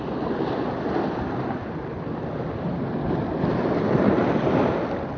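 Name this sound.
sea waves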